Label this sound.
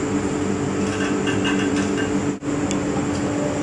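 room tone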